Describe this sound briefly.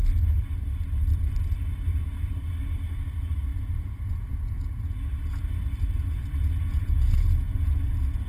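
Car driving on a wet, slushy road, heard from inside the cabin: a steady low rumble of engine and tyre noise.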